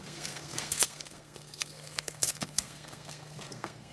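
Scattered paper rustles and light taps as magazine cutouts are handled and pressed onto a glued collage canvas, sharpest about a second in and again around two and a half seconds in, over a low steady hum.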